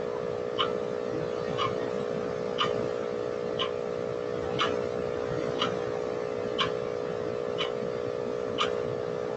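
A ticking clock, faint, about one tick a second with the ticks alternating stronger and weaker, over a steady faint electrical hum.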